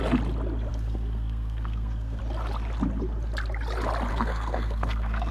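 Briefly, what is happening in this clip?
Paddle dipping and splashing in calm river water, with drips and light sloshing at an uneven pace, over a steady low hum.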